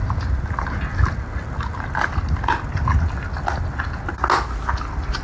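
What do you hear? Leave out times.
A Weimaraner–Labrador mix dog eating raw meat and bones from a stainless-steel bowl: chewing and crunching with irregular sharp clicks and cracks.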